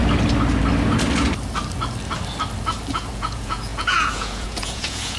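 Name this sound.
bird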